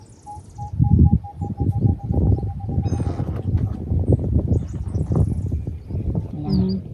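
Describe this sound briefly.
Wild birds calling in the open bush.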